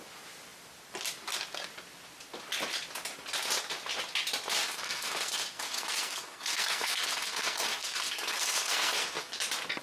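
Stiff clear plastic packaging crinkling and crackling as it is handled and lifted out of a cardboard box, in irregular rustles that start about half a second in and grow busier and louder through the second half.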